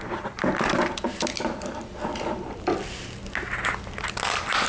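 A small paperboard product box and its packaging being opened by hand: irregular clusters of scrapes, taps and crinkles, busiest about a second in and again near the end.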